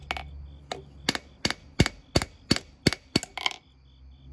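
Hand hammer striking hot leaf-spring steel on an anvil, about ten sharp blows at roughly three a second, straightening the tip of a knife blade that is rolling out; the blows stop near the end, leaving crickets chirping.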